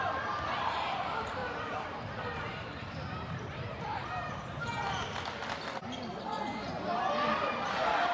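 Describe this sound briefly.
Basketball arena game sound: many crowd voices talking and calling out, with a basketball bouncing on the hardwood court, echoing around the hall.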